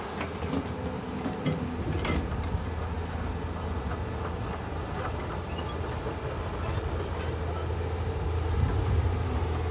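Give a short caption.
Caterpillar 320D2 hydraulic excavator's diesel engine running under load.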